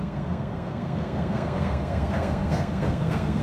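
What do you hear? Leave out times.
MBTA Red Line subway train moving through the underground station.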